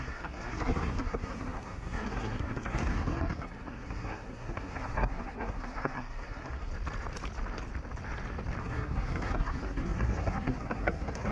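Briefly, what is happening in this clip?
Mountain bike running fast down a dirt and gravel trail: tyre roar and constant rattling of the bike over roots and bumps, with wind rushing over the microphone.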